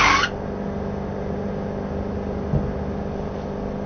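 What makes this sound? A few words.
disc sander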